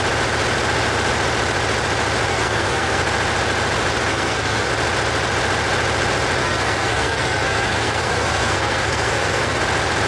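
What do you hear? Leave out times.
Steady drone of ship's engine-room machinery: a constant low hum with a fainter high whine over it, unchanging throughout.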